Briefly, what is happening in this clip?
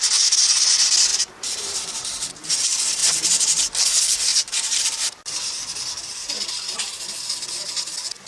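Steel ball peen hammer head being hand-sanded with fine P800 sandpaper.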